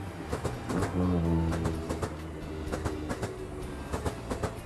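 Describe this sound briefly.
JR West electric train passing.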